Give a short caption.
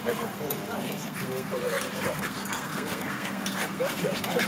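Dog whining in a string of short calls that rise and fall in pitch, with people's voices in the background.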